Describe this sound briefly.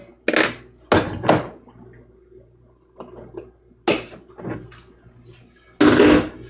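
A measuring spoon clinking and tapping against glass quart canning jars as salt is spooned into each jar: a string of light clicks and clinks, a few with a short ring, and several louder knocks.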